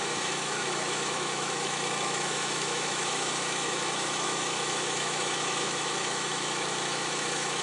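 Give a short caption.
An engine running steadily, a constant hum.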